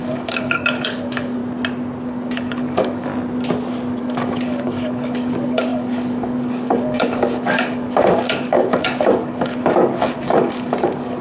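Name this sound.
ratchet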